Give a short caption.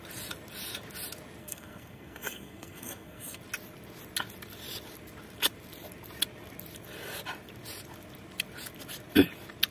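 Eating by hand, close up.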